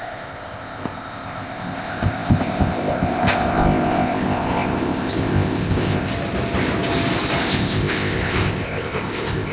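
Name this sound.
freight train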